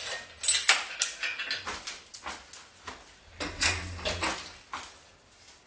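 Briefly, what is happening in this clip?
Scattered metallic clanks, clinks and rattles from an engine hoist's chain and load leveler and a diesel engine block being shifted onto an engine stand, with several sharp knocks spread through.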